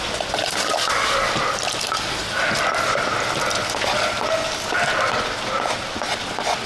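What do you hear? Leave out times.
Wood fire crackling under a clay pot, with light clicks and knocks as shallots are spooned from a wooden bowl into the hot water.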